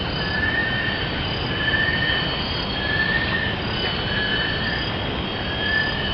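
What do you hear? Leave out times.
Forest ambience: a steady high insect drone.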